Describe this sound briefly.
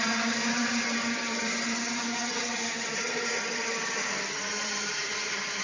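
Electric octocopter's eight motors and propellers whirring steadily in flight, a drone hum with several pitches layered together. It grows gradually fainter as the craft moves away.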